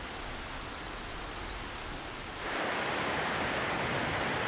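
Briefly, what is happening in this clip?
A small bird sings two short songs of quick, high trilled notes over a quiet stream background.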